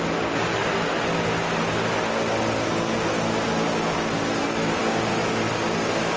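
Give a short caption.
Two large radio-controlled Vario CH-47 Chinook scale model helicopters flying, their tandem rotors and drives making a steady drone of several held tones under an even rushing hiss.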